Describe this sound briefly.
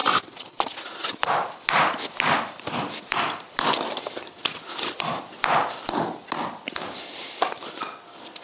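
Hammer smashing broken bricks packed into a floor trench.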